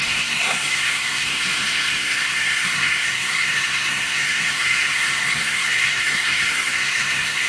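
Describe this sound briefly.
Gas brazing torch burning with a steady hiss, its flame heating the brazed refrigerant pipe joints on a refrigerator compressor to unsolder the old compressor.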